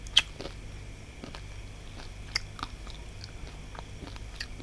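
Dry, uncooked basmati rice grains crunched between the teeth: scattered sharp cracks, the loudest about half a second in.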